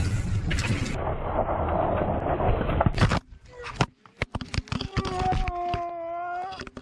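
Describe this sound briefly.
Mountain bike ridden fast downhill, with steady rushing wind noise on the helmet camera and tyres on dirt.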